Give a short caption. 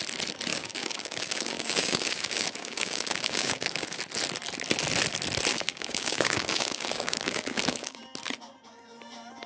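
Handling noise.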